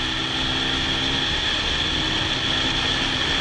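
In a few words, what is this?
dirt bike engine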